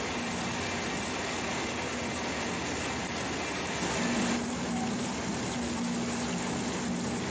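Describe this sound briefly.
Citrus juice extraction machinery running.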